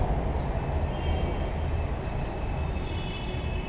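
Metro train running through the station: a steady low rumble with faint thin high tones over it.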